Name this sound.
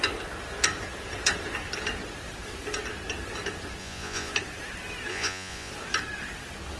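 lathe chuck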